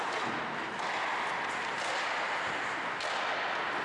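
Ice hockey play: skates scraping and carving the ice, with a few sharp knocks of sticks and puck, about three seconds in the clearest.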